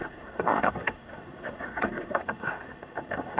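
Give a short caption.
Irregular clicks, taps and knocks of hands and tools working on the 1991 Miata's plastic gauge cluster cover as it is pried and worked loose from the dashboard.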